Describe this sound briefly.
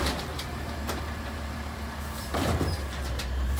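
Automated side-loader garbage truck at work: its diesel engine runs with a steady low rumble while the hydraulic arm lifts and tips blue recycling bins into the hopper.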